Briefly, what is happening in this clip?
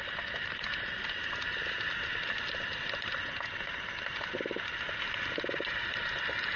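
Underwater ambience picked up by a submerged camera: a steady hiss with many scattered sharp clicks and crackles, and a few short, muffled low thuds.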